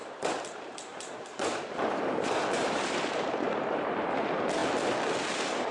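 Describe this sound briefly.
New Year's Eve fireworks.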